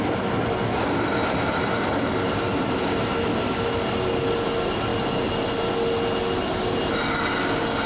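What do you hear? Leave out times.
Subway train pulling out of the station, its traction motors whining upward in pitch as it accelerates over loud wheel and rail noise.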